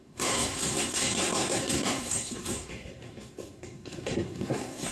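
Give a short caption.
Dry cat food rattling and clinking in a stainless-steel bowl.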